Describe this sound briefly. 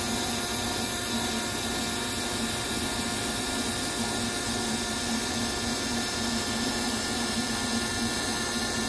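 Laser engraver at work engraving an agate slice: a steady hiss with a high drill-like whine and several held tones from the machine's fans, air assist and moving head.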